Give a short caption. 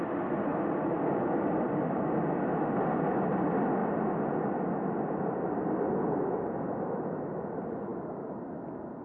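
Jet airliner's engines running loud on the runway as the twin-engine Air Transat jet passes and moves away.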